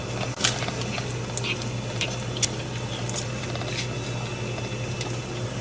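Newborn Ragdoll kittens nursing at their mother: scattered soft clicks and smacks of suckling over a low steady hum.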